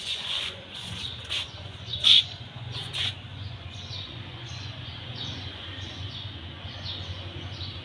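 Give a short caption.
Birds chirping in short scattered calls over a steady low rumble.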